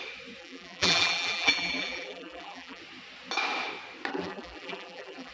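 A hammer striking laser-welded rectangular steel tubing in a series of blows of varying strength, the hardest about a second in and right at the end. Each blow is a sharp clang, with the steel ringing after it. The hammering is a strength test of the laser-welded corner joints.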